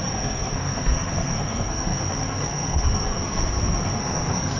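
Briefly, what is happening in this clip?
Steady background hiss and low rumble with a constant high-pitched whine, broken by a few brief low bumps.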